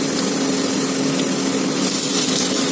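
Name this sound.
frying oil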